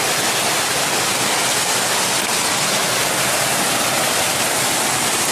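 Waterfall and river water rushing steadily, an even hiss, with one faint click about two seconds in.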